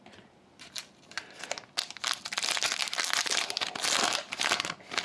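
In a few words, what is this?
foil wrapper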